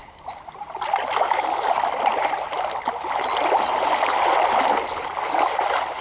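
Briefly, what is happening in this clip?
A hooked brown trout splashing and thrashing at the water's surface at the bank.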